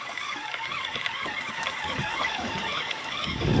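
Steady wash of wind and water around a small boat at sea.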